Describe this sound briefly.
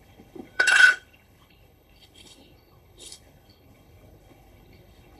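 Steel knives clinking and clattering against the cutting board and other tools as a large carp is cut up.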